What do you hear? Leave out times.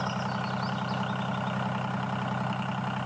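Tractor engine running steadily.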